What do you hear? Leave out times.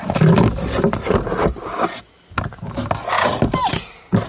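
Toy horse figurines tapped and knocked a few times.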